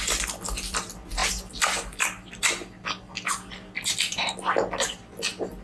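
Close-miked mouth sounds of eating curry with rice by hand: biting and wet chewing, with irregular sharp clicks a few times a second.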